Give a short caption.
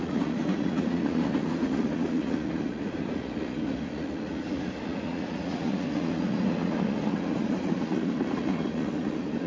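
Manifest freight cars (covered hoppers, tank cars and boxcars) rolling steadily past trackside: a continuous rumble of steel wheels on rail with fast clickety-clack and a steady hum underneath.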